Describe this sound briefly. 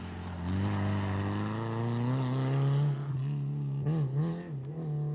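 Rally cars at full throttle on a gravel stage, their engine note climbing and dropping sharply with gear changes and braking.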